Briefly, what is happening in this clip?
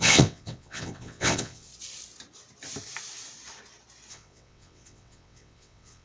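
Sheets of paper being handled and shuffled on a cutting mat: irregular soft rustles, broken by a few louder sharp slaps or knocks.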